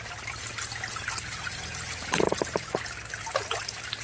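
Water trickling steadily into a garden pond. A little past halfway there is a quick run of short, sharp splashy clicks lasting about half a second.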